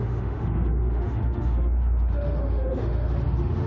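A loud, steady low rumble with an even hiss above it, continuous background noise that holds level throughout.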